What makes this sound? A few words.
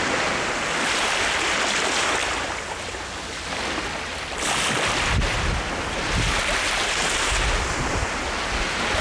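ocean waves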